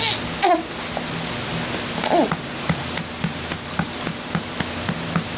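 A baby making a few short babbling vocal sounds, then a run of soft pats on the baby's back, about two a second, from about halfway through: back-patting to bring up a burp.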